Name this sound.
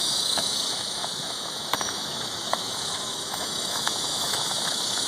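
insects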